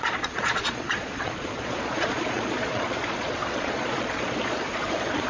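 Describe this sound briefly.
Heavy knife striking and cutting into a bamboo stalk.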